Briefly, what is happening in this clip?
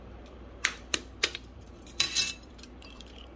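Eggs being cracked on a bowl and added to milk for pancake batter.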